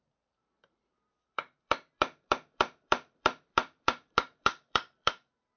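Wooden mallet striking a crook neck gouge to chop waste wood out of the hollow of a green-wood shrink pot. After a short pause come about thirteen quick, even blows at roughly three a second, each a sharp knock with a brief ring.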